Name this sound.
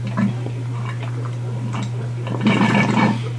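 drinking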